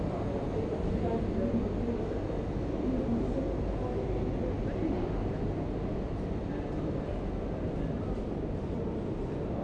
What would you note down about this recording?
Into the Maastricht station, a train is going to Heerlen. It's a small local train. People are waiting, embarking, the door closes and the train leaves.